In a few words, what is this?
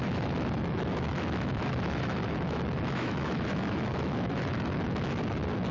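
explosions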